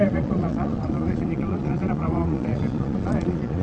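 Speech: a man talking in short phrases over a steady low background rumble.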